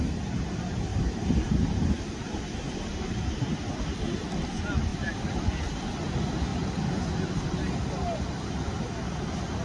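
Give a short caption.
Surf breaking on the shore, a steady rush of waves, with wind buffeting the microphone and faint voices of people on the beach.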